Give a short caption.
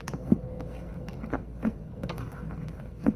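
Fluffy slime being poked and pressed with the fingers in a plastic tub, giving irregular small squishy pops and clicks.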